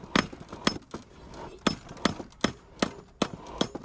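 Hand hammer striking hot steel on an anvil while forging a knife blade: a run of sharp metallic blows, a little over two a second, some heavier and some lighter.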